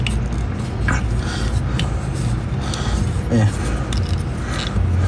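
Hard plastic parts of a Transformers action figure clicking and scraping against each other as the figure is twisted and worked into its jet mode, with a brief voice sound a little past the middle.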